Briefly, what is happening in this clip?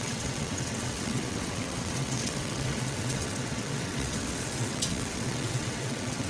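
Chicken breasts sizzling in hot oil and pan juices in a frying pan, a steady crackling hiss, with a few light clicks of metal tongs as the pieces are turned. A steady low hum runs underneath.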